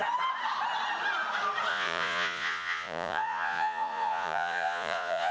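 High-pitched laughter, drawn out and wavering in pitch, with a short break about two and a half seconds in.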